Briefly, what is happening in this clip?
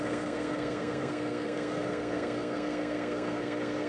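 Aquarium air pump humming steadily, with the air-driven filter bubbling in the tank.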